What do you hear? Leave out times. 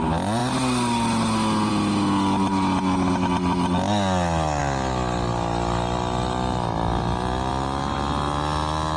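FM-80 two-stroke motorized-bicycle engine with a mini expansion chamber, idling steadily.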